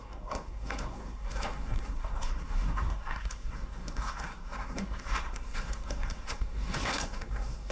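Quick irregular clicks and scratches of a green-cheeked conure's beak and feet on a wooden dollhouse shelf as it goes at a toy budgie, with one louder scratch near the end.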